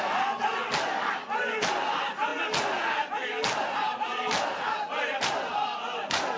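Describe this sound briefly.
A large crowd of men performing matam.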